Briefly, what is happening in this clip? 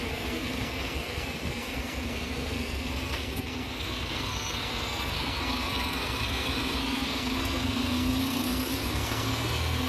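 Bus engine running at a bus stand, its note steady.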